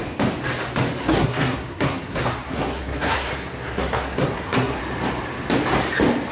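Boxing gloves punching focus mitts in a steady run of combinations: sharp smacks roughly two a second at uneven spacing, with the hardest hits about one and a half seconds in and near the end.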